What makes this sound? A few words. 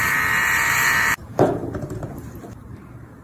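nail grinder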